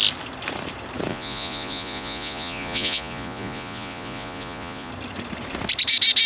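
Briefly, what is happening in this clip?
Small songbirds calling.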